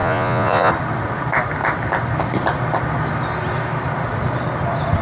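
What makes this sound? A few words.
croquet mallet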